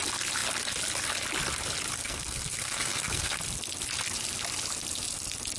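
Garden hose stream splashing steadily onto the surface of canal water, a continuous fine spattering.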